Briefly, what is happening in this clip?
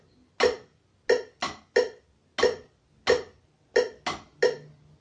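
Wooden drumsticks striking a rubber practice pad, playing a snare reading exercise of quarter notes and dotted figures at a steady 90 beats per minute: crisp, evenly spaced taps, some falling in quick pairs.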